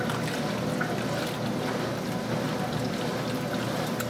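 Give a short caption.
Early-1980s Montgomery Ward top-load washer agitating in its wash cycle: water sloshing and splashing around the swinging agitator, with many small splashes over a steady mechanical hum.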